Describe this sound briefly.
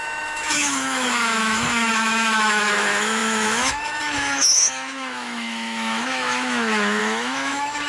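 Cordless rotary tool running under load, cutting at the metal wire that holds the cape to the resin statue. Its high whine keeps dipping and recovering in pitch as the bit bears in, with a few sharp snaps along the way.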